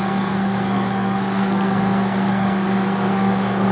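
Forklift engine running steadily, a constant low hum, with a couple of faint ticks about halfway through.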